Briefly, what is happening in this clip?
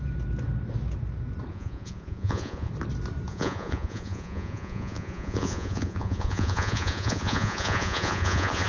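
Tennis rally.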